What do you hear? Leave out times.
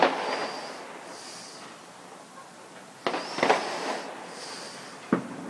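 Distant aerial firework shells bursting.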